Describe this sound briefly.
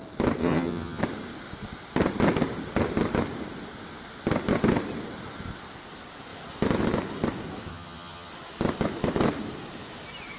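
Fireworks display.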